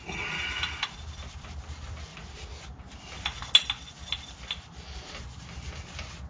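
Scotch-Brite scouring pad scrubbing an aluminum four-piston brake caliper in irregular rubbing strokes, scuffing off built-up oil and grime. A sharp click about three and a half seconds in is the loudest moment.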